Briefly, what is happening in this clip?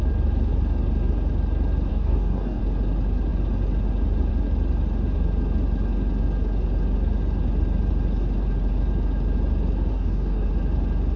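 Steady low rumble of a vehicle driving, unchanging throughout, with a faint steady high whine above it.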